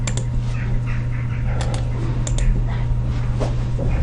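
A handful of faint, scattered clicks from a computer keyboard, over a low steady hum.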